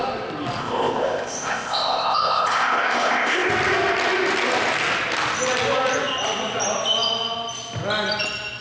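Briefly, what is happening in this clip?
Basketball game sounds in a gymnasium: a ball bouncing on the hardwood court and players' voices calling out, echoing in the large hall.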